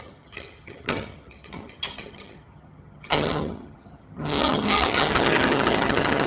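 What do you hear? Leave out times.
Tractor engine being started.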